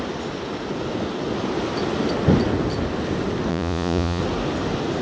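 Surf breaking and washing over a rocky shore, with wind buffeting the microphone and a short thump about two and a half seconds in.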